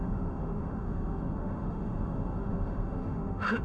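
Steady road and drivetrain noise inside the cabin of a Smart Fortwo on the move. About three and a half seconds in comes a short, loud pitched sound.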